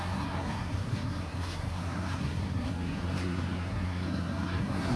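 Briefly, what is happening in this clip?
Full-size Ford Broncos' engines revving as the trucks drive through mud and shallow water, their pitch rising and falling several times over a steady rumble.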